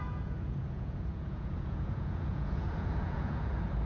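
Street traffic: a brief car horn toot at the very start, then a steady low rumble of passing vehicles.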